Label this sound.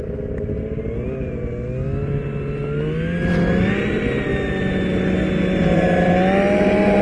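snowmobile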